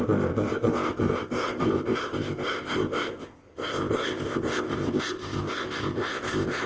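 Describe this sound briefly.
Freshly sharpened Spear and Jackson crosscut hand saw cutting through a pine board in steady strokes.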